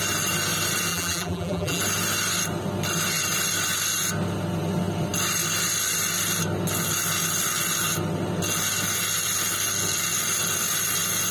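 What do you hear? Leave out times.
Jasper cabochon being polished on a spinning polishing wheel.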